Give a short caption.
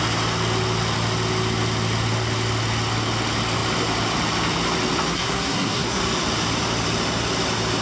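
Kubota KX040-4 mini excavator's four-cylinder diesel engine running steadily as the machine swings and works its boom and bucket.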